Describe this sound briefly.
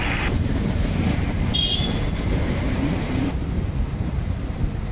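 Steady road and engine rumble heard from inside a moving vehicle.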